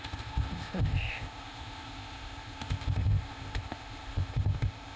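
Computer keyboard typing: irregular keystrokes as a line of code is written.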